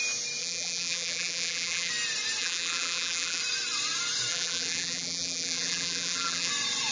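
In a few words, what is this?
power tool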